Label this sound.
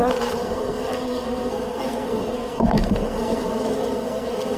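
honeybee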